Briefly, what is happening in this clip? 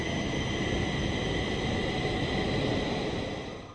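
Stockholm metro train running.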